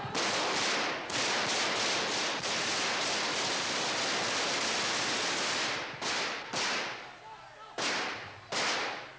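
Automatic gunfire from the Civil Guards' guns inside a parliament chamber. A few short bursts come first, then a long unbroken burst of about three seconds, then four more short bursts near the end. The shots are fired at the ceiling to frighten, not to kill.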